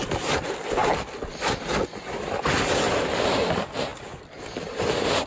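Fabric rustling and scraping as stuff sacks and gear are pushed into a backpack and the pack body is handled: an irregular run of short rustles and crackles.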